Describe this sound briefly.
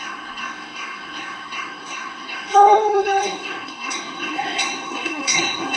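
Metra commuter train approaching, cab car leading.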